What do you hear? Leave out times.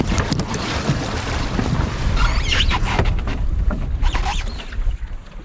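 Strong wind buffeting the microphone aboard a sailing canoe in rough water, with water splashing and a run of sharp knocks and plastic tarp rustling as the camera is handled.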